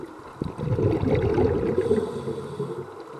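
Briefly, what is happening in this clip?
Scuba regulator breathing underwater.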